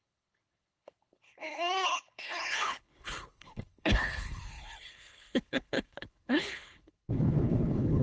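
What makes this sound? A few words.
baby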